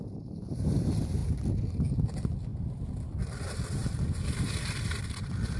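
Wind buffeting the microphone: a steady low rumble that turns brighter and hissier about halfway through.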